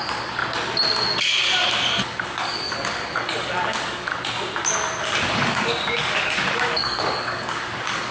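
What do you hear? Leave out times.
Table tennis balls clicking off paddles and tables in irregular rallies, many short ringing pings, with the clicks of other tables' play mixed in and voices in the hall behind.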